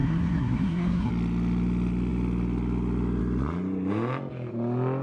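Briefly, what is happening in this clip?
Nissan S13 drift car's 1JZ straight-six engine idling.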